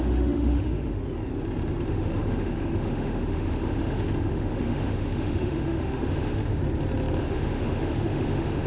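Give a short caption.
Volvo B7TL double-decker bus running under way, heard from inside the saloon, with a steady low engine rumble and tyre noise.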